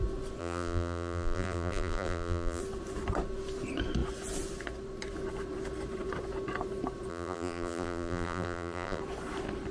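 Hands handling a circuit board and an oscilloscope probe and cable: scattered light clicks and taps, the sharpest about three seconds in and fewer later, over a steady faint hum.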